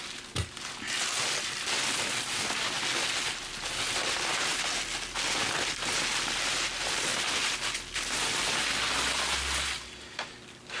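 Bubble wrap crinkling and rustling in repeated surges as it is cut and pulled off a bench multimeter, with a sharp knock about half a second in and another near the end.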